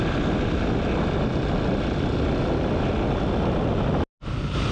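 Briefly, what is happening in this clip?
Loud wind noise on the microphone over a motor scooter's engine, heard while riding along a road.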